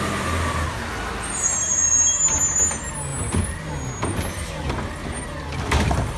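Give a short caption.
Diesel garbage truck with a front-mounted cart-lifting arm working at the curb: the engine revs up and down as the hydraulics lift and dump a yard-waste cart, with several short air-brake hisses.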